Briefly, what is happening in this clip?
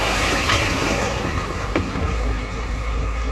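A motor vehicle passing along the street.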